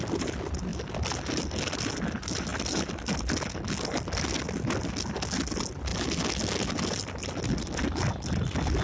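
Wind buffeting the microphone on a moving Yamaha Gladiator motorcycle: a steady rushing noise broken by irregular gusty thumps, with the bike's running noise beneath.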